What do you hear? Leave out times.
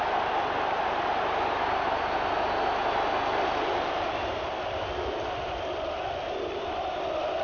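Large football crowd cheering and applauding in a stadium as the team comes out onto the pitch.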